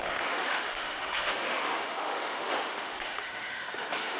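Skateboard wheels rolling steadily over concrete, with a few sharp clacks scattered through.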